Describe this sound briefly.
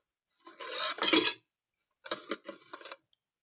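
A metal spoon stirring a thin milk, egg and sugar mixture in a bowl, scraping and clinking against the bowl.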